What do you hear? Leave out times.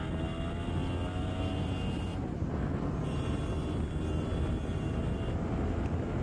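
Sport motorcycle engine accelerating hard.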